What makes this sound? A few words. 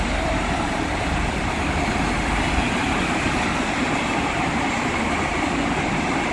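train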